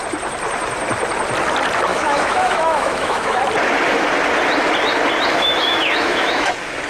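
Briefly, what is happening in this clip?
A small stream running and splashing over rocks in little falls, with a few short bird chirps.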